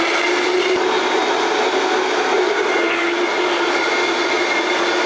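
Countertop blender running steadily at high speed with a constant whine, blending nuts, garlic and water into a smooth sauce.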